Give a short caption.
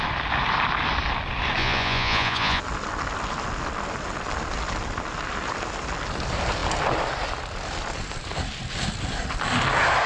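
Wind buffeting an action camera's microphone while a fat bike rides over snow and ice, with the tyres hissing on the ice. The sound comes in several stretches that start and stop abruptly.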